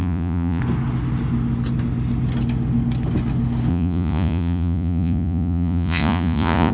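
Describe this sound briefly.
Pickup truck engine idling steadily, with occasional knocks and scrapes of wooden frames being handled and loaded into its bed.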